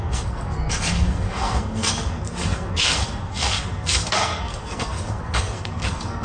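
Footwork of two people sparring: shoes scuffing and shuffling with a run of short, sharp brushing noises, the loudest about two and a half and four seconds in, over a steady low rumble of wind on the microphone.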